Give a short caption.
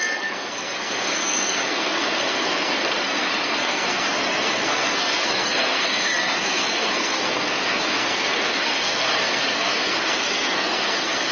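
R142 subway train's wheels squealing as it rounds a tight loop curve: flange squeal from wheels grinding against the rail on the sharp bend. Several high-pitched squeal tones come and go over a steady, loud rumble of the wheels on the track.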